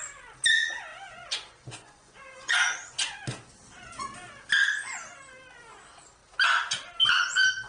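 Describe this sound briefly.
Newborn dachshund puppy crying: repeated short, high, wavering squeals, one after another, while it is rubbed in a towel and suctioned with a bulb syringe.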